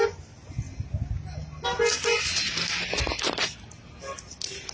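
Car horn tooting in quick short beeps, a few at the start and a burst of three about two seconds in, over street noise.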